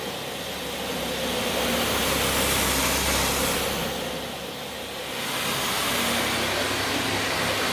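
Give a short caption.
Dyson Ball Animal Multifloor bagless upright vacuum cleaner running with its brush bar on, over plush pile carpet on the deep pile setting.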